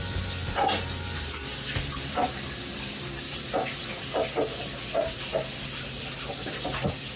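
Metal spoon clinking and scraping against a ceramic bowl while tossing a fern-shoot salad: about ten short, uneven clinks.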